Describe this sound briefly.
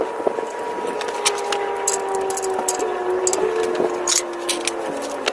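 Hand tools clinking and tapping on a front wheel hub as a ratchet and Allen socket are fitted to the hub bolts: scattered sharp metallic clicks.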